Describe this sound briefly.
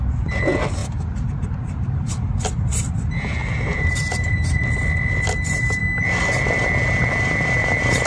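Electric motor and drivetrain of a Traxxas TRX-4M mini crawler fitted with underdrive gears, whining at one steady high pitch as it crawls over rocks. The whine starts and stops with the throttle.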